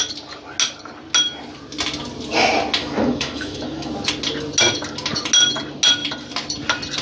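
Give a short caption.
Metal spoon stirring ground spices in a small glass bowl.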